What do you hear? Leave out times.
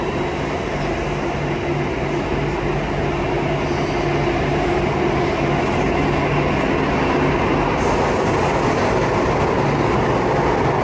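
Circle Line metro train running through a tunnel, heard from inside the car.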